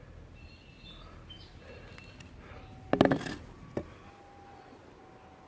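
BMX handlebars being set down on dirt ground: a short clatter about three seconds in, then a single knock about half a second later.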